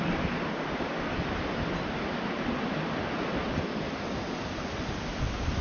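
Steady rushing wind with a low, uneven rumble of wind buffeting the microphone.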